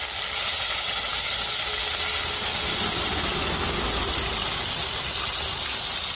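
Fish frying in hot oil in a pot, a steady sizzle with a low rumble underneath.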